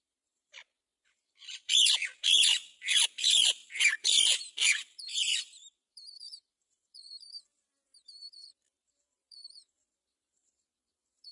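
Great myna nestlings begging in the nest: a run of about seven loud, harsh calls starting about one and a half seconds in, then short, thin high notes about once a second.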